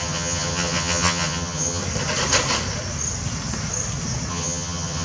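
Outdoor background noise: a steady low rumble with a short, high-pitched chirp repeating evenly, about three chirps every two seconds.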